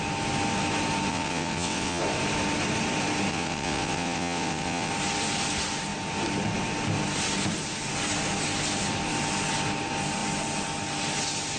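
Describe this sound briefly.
HOMAG Optimat BOF CNC woodworking machining centre running, with a steady whine of two close tones that drops out and comes back over a continuous hiss.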